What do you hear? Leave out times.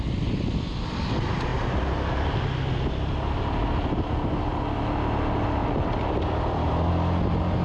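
Motorbike riding along.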